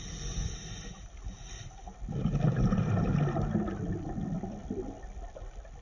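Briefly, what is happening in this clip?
Scuba diver breathing through a regulator underwater.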